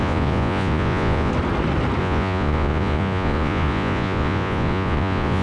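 Steady ambient noise hiss with faint scattered ticks.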